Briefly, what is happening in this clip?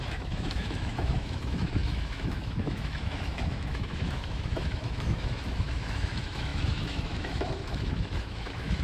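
Wind rushing over the camera microphone on a moving mountain bike, with its tyres rolling over dry leaf litter on a forest trail and small clicks and rattles from the bike throughout.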